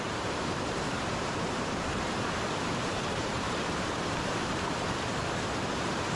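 River rapids: white water rushing steadily over rocks, an even, unbroken roar of moving water.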